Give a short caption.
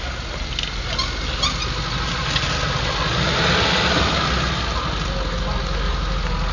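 Small Suzuki 4x4's engine revving up and down under load as it crawls up a steep dirt climb.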